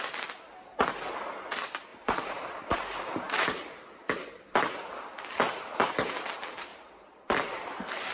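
Consumer aerial fireworks going off: a rapid, irregular string of sharp bangs, one to three a second, with hissing between them. There is a brief lull about six and a half seconds in, before the bangs resume.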